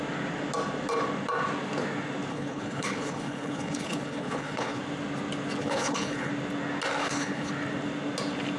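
A metal spoon clinks and scrapes against the side of an aluminium cooking pot while biryani rice is turned over from the bottom, giving about ten irregular knocks. A steady low hum runs underneath.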